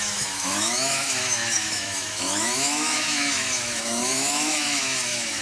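Petrol brush cutter running while cutting tall grass, its engine pitch rising and falling over and over as the throttle is opened and eased with each swing.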